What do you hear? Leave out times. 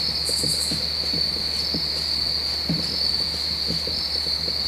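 Steady, unbroken high-pitched trilling of crickets.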